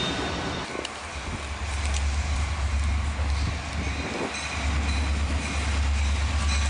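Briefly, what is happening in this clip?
A Brightline passenger train rolls past over a grade crossing, with a steady rumble and wheel noise under the ringing of the crossing signal bells.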